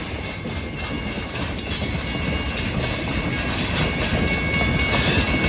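The cars of a train hauled by Nickel Plate Road steam locomotive no. 765 rolling past, wheels rumbling and clicking over the rails, the sound slowly growing louder.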